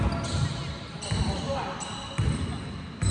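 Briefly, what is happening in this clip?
Basketball being dribbled on a hard sports-hall floor: a series of dull, irregularly spaced thuds, with players' voices over them.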